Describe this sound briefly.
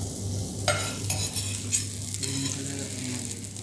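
Fish pieces sizzling in oil in a frying pan, with a metal spatula scraping and clinking against the pan and plate as they are lifted out.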